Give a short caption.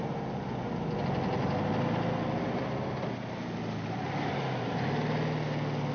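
Volkswagen Beetle's air-cooled flat-four engine running hard, its pitch rising slowly as the car is driven through water, with splashing spray.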